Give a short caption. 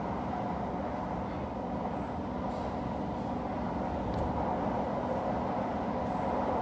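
Running noise of a Kawasaki Heavy Industries C151 metro train heard from inside the car.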